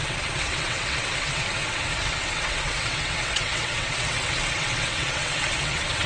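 Quail and tomatoes sizzling steadily in hot oil in a karahi, with a single sharp click about three and a half seconds in and a faint low hum underneath.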